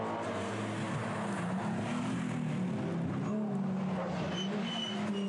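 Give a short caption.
A sports car's engine heard from trackside as it laps a tight circuit, revving up through the gears and dropping back over and over, with tyres squealing in the corners.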